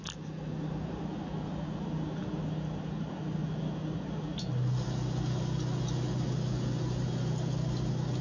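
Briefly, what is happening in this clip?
Small water circulation pump running with a steady low hum as it circulates water through the tank's tubing.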